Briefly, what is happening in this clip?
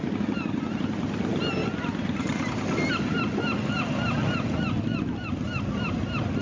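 Motorcycle engines running as bikes ride slowly past, a steady low rumble.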